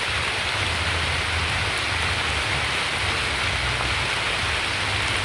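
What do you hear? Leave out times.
Steady, even hiss of water, either rain or water rushing over the dam spillway.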